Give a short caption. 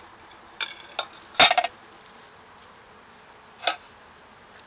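Old china plates being handled among debris: a few sharp ceramic clinks.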